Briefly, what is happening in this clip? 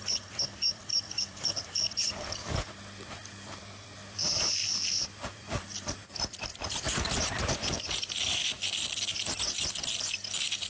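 Ultrasonic dental scaler working tartar off a poodle's teeth.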